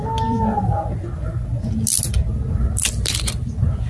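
Small scissors snipping the plastic seal on a gel polish bottle: a crisp snip about two seconds in, then two more quick snips around three seconds.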